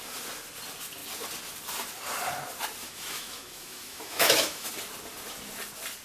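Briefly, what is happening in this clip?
Cloth rubbing and rustling as oil is wiped off the iron body of a new Juuma No. 6 bench plane.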